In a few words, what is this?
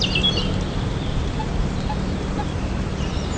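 bird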